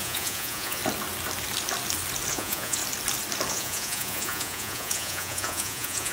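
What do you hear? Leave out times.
Hot oil sizzling and crackling as breaded nugget balls on skewers deep-fry in a pot.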